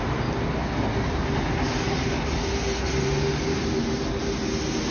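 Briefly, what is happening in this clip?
Compressed-air paint spray gun hissing steadily over a steady low machine hum.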